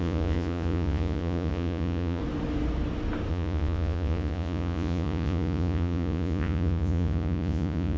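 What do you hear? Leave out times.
Steady machinery and ventilation hum inside a Pohang-class corvette's interior spaces: a low drone with a few held tones over an even rush of air, and a few faint clicks.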